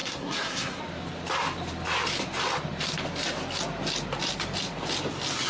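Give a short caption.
Gloved fingertips and a small stick scratching and rubbing the surface of fresh cement render, texturing a carved faux-stone wall.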